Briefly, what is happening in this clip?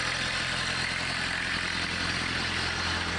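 Volkswagen diesel engine, newly fitted into a minivan, idling steadily.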